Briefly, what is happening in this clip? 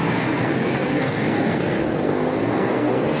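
A pack of small dirt-track racing motorcycles running flat out together, their engines revving up and down in many overlapping pitches as they lap a tight oval inside a large arched hall.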